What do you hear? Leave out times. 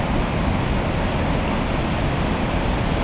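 A river in full flood pouring over a waterfall and through whitewater rapids: a steady, unbroken rush of water.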